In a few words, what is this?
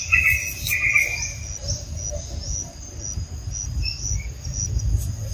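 insects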